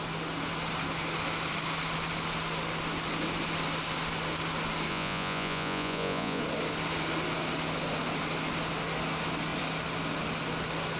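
Steady electric hum with an even hiss from a homemade RC truck's motors as its air-cannon turret is swung by remote.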